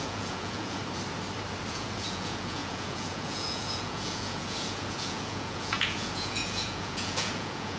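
Steady rumbling background noise in a snooker room, with a few short light clicks as the black ball is lifted from a pocket and set back on its spot on the table.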